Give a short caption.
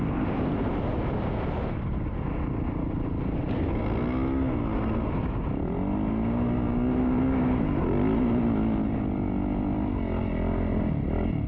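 Yamaha YZ450F dirt bike's single-cylinder four-stroke engine, ridden and revving up and down over and over.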